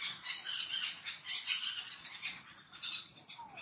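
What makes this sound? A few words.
bird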